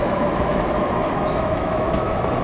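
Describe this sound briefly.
Madrid Metro train running with a steady rumble.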